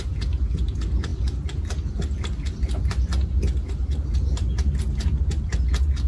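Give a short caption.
A cat lapping water from a bowl.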